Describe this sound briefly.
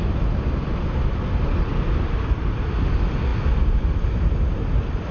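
A heavy dump truck's diesel engine running with a steady low rumble.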